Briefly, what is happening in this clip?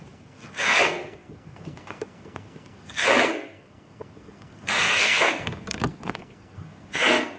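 A man hissing through an open mouth in imitation of a frill-necked lizard.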